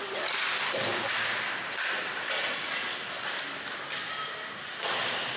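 Ice hockey play on a rink: skate blades scraping the ice and sticks striking the puck and ice, heard as a string of sharp scrapes and clacks, with a heavier thud about a second in, echoing in the arena.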